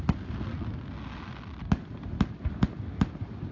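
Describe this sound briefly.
Aerial fireworks going off.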